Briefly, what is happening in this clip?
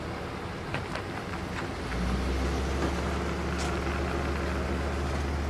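A motorhome pulling slowly away with a car flat-towed behind it: steady vehicle noise.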